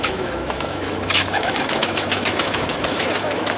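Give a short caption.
A feral pigeon on a pavement.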